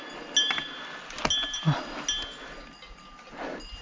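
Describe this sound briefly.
Cattle bells clanking irregularly: scattered metallic rings that each fade quickly.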